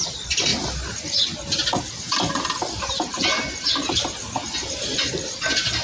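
Water buffalo eating dry chaff and grain from a stone trough: faint, scattered crunching and rustling clicks as their muzzles work through the feed.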